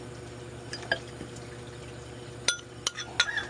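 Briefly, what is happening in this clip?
Metal fork and spoon clinking and scraping against ceramic bowls as beaten egg is mixed into flour-coated mushrooms. Sharp clinks come throughout.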